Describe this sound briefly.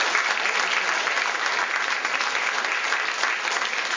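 Audience applauding.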